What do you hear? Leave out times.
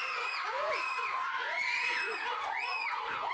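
A group of girls screaming and cheering in celebration of a goal: many overlapping high-pitched yells, one after another without a break.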